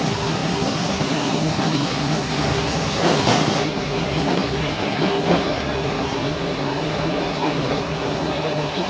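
Steady ambient hum and hiss, with a brief louder rush about three seconds in.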